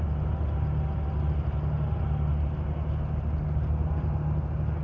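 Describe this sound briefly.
Deep, steady drone of a river boat's diesel engine, running evenly without change.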